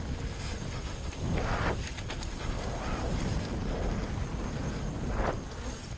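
Wind buffeting the microphone of a camera on a mountain bike descending a dirt trail at speed, with the tyres rumbling over the dirt. Near the end the bike rattles with several sharp knocks as it goes over bumps.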